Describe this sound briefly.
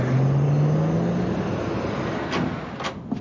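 A motor vehicle engine accelerating.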